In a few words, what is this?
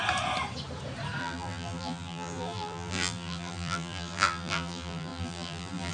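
chicken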